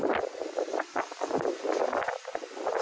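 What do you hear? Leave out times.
Footsteps on dry ground while walking: a quick, irregular run of short crunches and clicks.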